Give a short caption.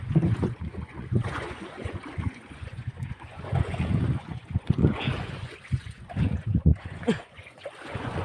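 Sea water rushing and splashing around the bamboo outrigger of a boat on open water, rising and falling in irregular surges, with wind buffeting the microphone.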